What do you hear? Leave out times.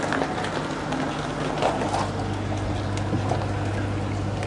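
Water and live fish being tipped from a plastic shipping bag into a foam box, with plastic rustling and small clicks, over a steady low hum of aquarium equipment.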